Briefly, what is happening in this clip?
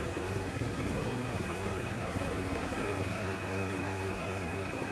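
JR Kyushu YC1 series hybrid diesel railcar running into the platform, its engine and traction equipment humming and growing louder as it draws alongside.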